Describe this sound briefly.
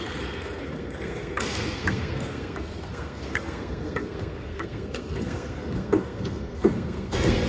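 Sounds of play on a court in a large hall: several short, high squeaks, a few thuds from a ball, and a steady background din.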